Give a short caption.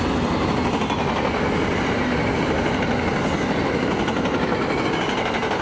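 Amtrak GE Genesis diesel locomotives sound their multi-chime air horn in a series of blasts for a grade crossing over a low engine rumble. The last blast drops in pitch as the locomotives pass.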